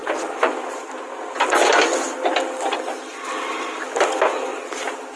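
JCB 3DX backhoe working its arm and bucket: scattered clunks and knocks over a faint steady machine noise, the loudest a cluster about one and a half seconds in and a sharp knock a little past halfway.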